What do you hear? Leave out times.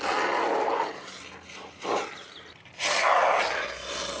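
Aerosol can of AquaForte Landscaping Foam hissing as the foam is sprayed into the gaps between stones.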